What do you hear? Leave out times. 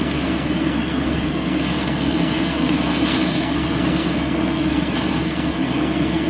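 A steady low hum runs throughout.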